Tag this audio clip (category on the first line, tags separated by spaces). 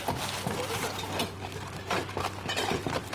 Soundscapes > Urban
bang construction field-recording hammer loud noisy roofing urban